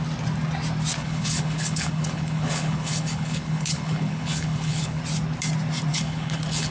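Kitchen knife shaving the skin off a chayote: a quick, irregular run of short crisp scraping strokes, over a low steady hum.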